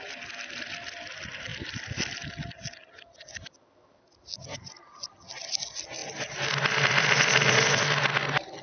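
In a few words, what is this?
marbles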